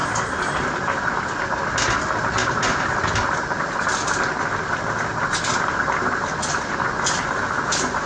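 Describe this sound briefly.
Vegetables being washed at a steel kitchen sink: a steady rushing noise with scattered clinks and knocks.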